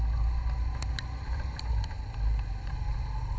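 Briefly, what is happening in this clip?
Motorcycle engine running on the move over a wet road, its note rising slowly as it gathers speed, under a steady low rumble of wind on the microphone. Scattered sharp ticks sound throughout.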